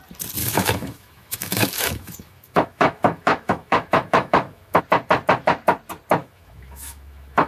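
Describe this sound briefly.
Cleaver chopping tomatoes and pepper on a wooden cutting board.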